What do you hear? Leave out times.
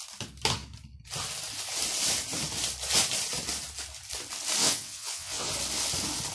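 Clear plastic packaging bag crinkling and rustling in irregular handfuls as a plastic food pusher is unwrapped from it by hand.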